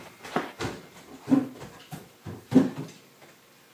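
A string of irregular short knocks and bumps, about seven in the first three seconds, then quieter near the end.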